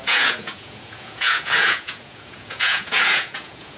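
Packing tape pulled off a handheld tape dispenser onto a cardboard box in short ripping strokes, about four pulls.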